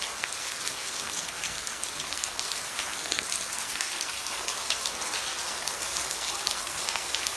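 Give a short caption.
Steady patter and splash of falling and running water.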